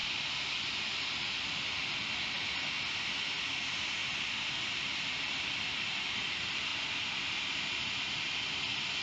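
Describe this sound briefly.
English Electric Lightning jet fighters' Rolls-Royce Avon turbojets running on the ground.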